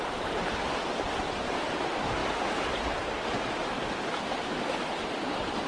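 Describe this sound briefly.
River current rushing steadily over stones: a continuous, even rush of water.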